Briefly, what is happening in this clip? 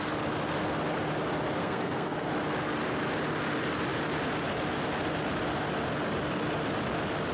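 Ultralight trike's engine running steadily in flight, a constant hum with wind over the microphone.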